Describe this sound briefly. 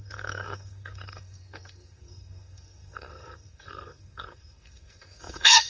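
Green parakeets calling at a nest hole.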